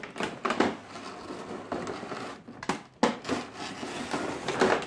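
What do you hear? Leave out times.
Cardboard collector's box and its clear plastic blister tray being handled and slid apart: irregular scraping and rustling with several sharp knocks.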